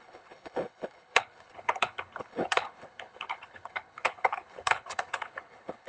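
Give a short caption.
Typing on a computer keyboard: quick, irregular key clicks in two runs.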